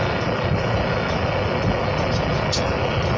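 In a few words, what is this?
vehicle engine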